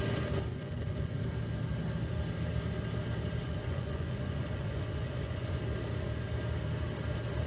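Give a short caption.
5 mm twist drill squealing as it cuts through a lubricated mild steel bar in a mini mill.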